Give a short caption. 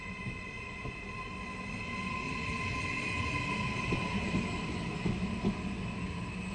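Trenitalia 'Rock' double-deck electric train pulling away and gathering speed. Its electric drive gives a whine that slowly rises in pitch over a growing rumble.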